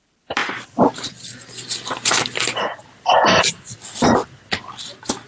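A sheet of paper rustling and crinkling as it is handled and creased into a fold, in a string of irregular crackles with two louder ones a little past the middle.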